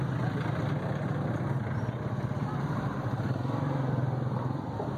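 An engine running steadily at an even, low pitch over a constant rushing noise.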